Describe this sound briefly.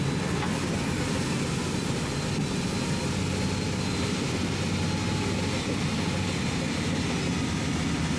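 Diesel engines of heavy earthmoving machines running and working, their pitch rising and falling with load.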